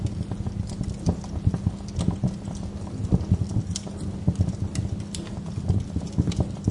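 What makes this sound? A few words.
fire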